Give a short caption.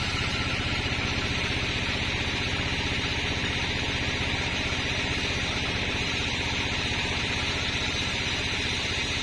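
Sawmill log band saw running steadily, a continuous machine hum with no cutting strokes.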